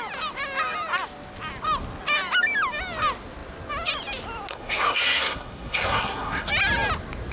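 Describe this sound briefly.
Seagulls calling: many short, arching cries overlapping one another, with a low rumbling underneath.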